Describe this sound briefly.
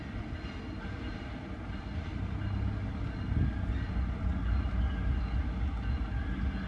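GE Dash-9 diesel-electric locomotive's engine running as the locomotive rolls slowly closer, a low rumble that grows steadily louder.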